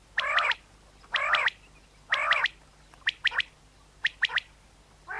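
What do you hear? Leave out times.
Common quail calling.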